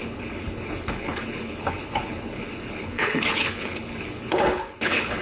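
Light knocks and clicks of handling a plastic Vitamix blender jar, a plastic bag rustling about three seconds in, then frozen strawberries dropping into the empty jar with a loud clatter about four and a half seconds in.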